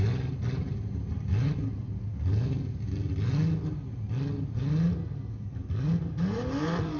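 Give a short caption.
Turbocharged VR6 engine of a MK2 Golf GTI revved over and over at the drag-strip starting line before launch.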